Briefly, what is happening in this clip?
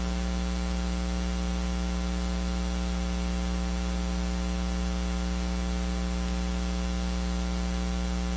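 Steady electrical mains hum, a low buzz with a stack of even overtones, over faint hiss; no voice comes through.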